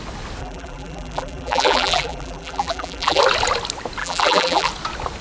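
Water splashing in three short bursts as a small hooked queenfish thrashes at the surface beside the dinghy.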